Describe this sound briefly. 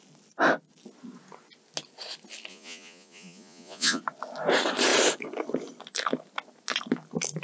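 Close-miked eating sounds: chewing and wet mouth clicks from a spoonful of soft kiwi fresh-cream cake, coming in irregular bursts.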